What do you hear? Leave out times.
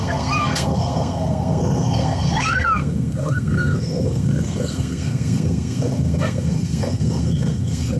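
Mother cat purring steadily while her kittens nurse.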